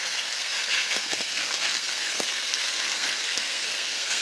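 Chopped raw chicken sizzling in hot oil in a steel frying pan, a steady hiss with a few small clicks in the first half.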